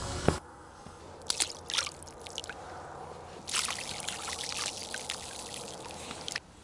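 Handfuls of grain groundbait hitting calm water, pattering and splashing on the surface: a short spatter about one and a half seconds in, then a longer, denser one from about three and a half seconds in. It follows a steady rushing noise that cuts off abruptly under half a second in.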